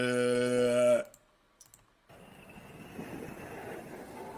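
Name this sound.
human voice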